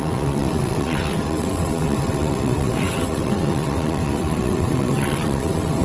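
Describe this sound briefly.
CNC oscillating knife cutting machine running while its knife cuts sponge foam.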